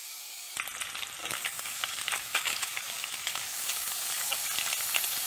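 Oil sizzling in a frying pan, starting about half a second in: a steady hiss with many small crackling pops.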